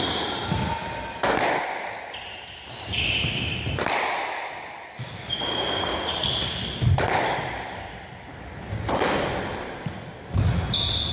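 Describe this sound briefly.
Squash rally.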